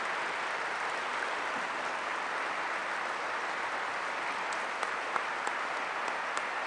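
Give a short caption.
Audience applauding steadily.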